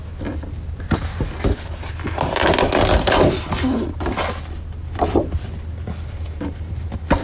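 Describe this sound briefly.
Sheets of 12x12 scrapbook paper rustling and swishing as they are handled and laid down on piles.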